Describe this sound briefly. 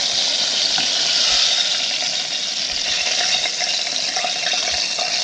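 Floured sucker fillets deep-frying in oil at about 350°F: a steady sizzle with small crackles.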